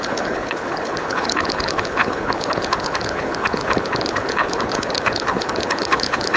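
Fly reel's click ratchet ticking in quick, irregular clicks, thickening to several a second about a second in, as line runs through the reel while a hooked fish is played. Underneath is a faint, steady river hiss.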